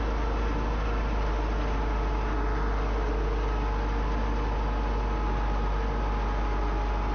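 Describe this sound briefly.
Universal U650 tractor's four-cylinder diesel engine running steadily under load while pulling a four-furrow plough, heard from inside the cab.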